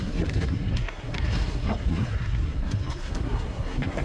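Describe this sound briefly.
Wind buffeting the microphone of a mountain bike rider on the move, with the bike's tyres and frame clattering over rough trail in many short knocks.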